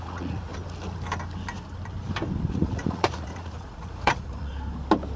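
Boat engine running steadily under way at trolling speed, with several sharp clicks and knocks from fishing gear being handled at the stern, the loudest two near the end.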